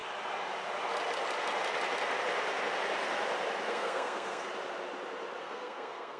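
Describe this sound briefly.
Alstom ETR 564 electric multiple unit passing on the rail line.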